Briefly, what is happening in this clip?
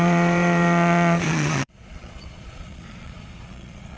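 Off-road 4x4 SUV engines driving through mud.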